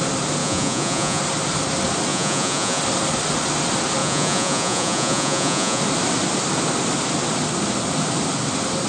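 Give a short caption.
Wheat grain pouring in a steady rushing hiss from the tailgate of a tipping grain trailer onto a concrete intake pad, with a tractor engine running beneath it.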